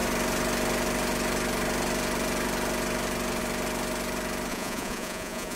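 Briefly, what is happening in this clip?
Film projector running.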